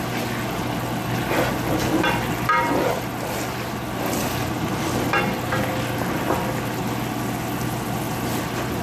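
Soy sauce sizzling and bubbling in a stainless steel frying pan as a spatula stirs it, with a few ringing knocks of the spatula against the pan, the loudest a little under two and a half seconds in.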